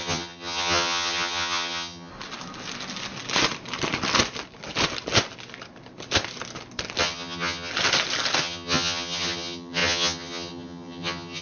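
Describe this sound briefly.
Kitchen food-preparation handling.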